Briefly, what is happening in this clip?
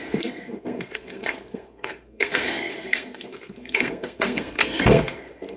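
Handling noise from a full-face respirator with twin filter cartridges being loosened at the head straps and pulled off over the head: a run of irregular clicks and rustles.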